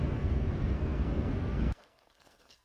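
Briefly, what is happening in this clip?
Steady low rumble of road and wind noise from a vehicle moving at highway speed.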